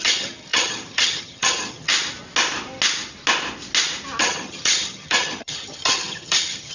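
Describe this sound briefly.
Two sledgehammers taking turns on a red-hot leaf-spring steel blade on an anvil, during hand forging of a billhook.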